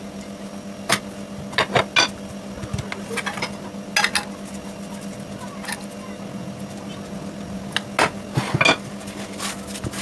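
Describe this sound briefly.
Irregular clinks and knocks of kitchenware, a ceramic plate and an enamel pot, being handled and set down on a granite countertop.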